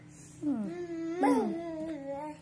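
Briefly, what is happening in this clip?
A toddler vocalising.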